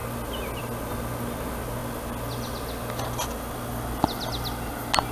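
Small songbirds chirping: a few short chirps, then two quick runs of four or five high falling notes. A faint click comes just before four and a half seconds in, and a loud sharp click near the end.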